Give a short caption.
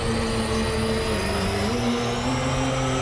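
Cinematic promo soundtrack.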